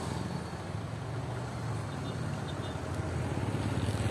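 Yutong coach bus engine running as the bus drives past, a low throbbing hum that grows louder as it comes alongside near the end.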